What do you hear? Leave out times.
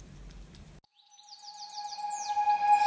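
A cat eating dry kibble from a bowl: faint, scattered crunching clicks over a low hum.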